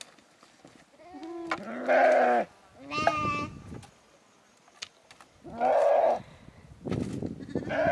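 Flock animals bleating, about six separate calls, the loudest about two and six seconds in and one higher, wavering call about three seconds in.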